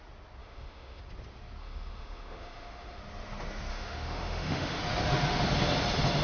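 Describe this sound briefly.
A 719-series electric train passing.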